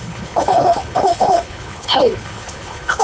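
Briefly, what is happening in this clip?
A small child babbling and laughing in short high-pitched bursts.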